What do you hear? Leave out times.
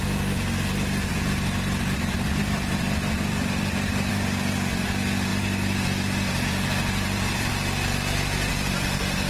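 2005 Honda CBR600RR's 599 cc inline-four engine idling steadily, with no revs.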